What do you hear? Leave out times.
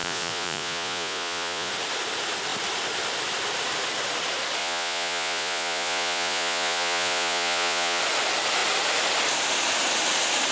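Waterfall plunging into a pool: a steady rush of falling water that grows slowly louder.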